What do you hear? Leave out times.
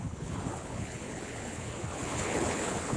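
Wind buffeting the microphone over small waves washing on the shore.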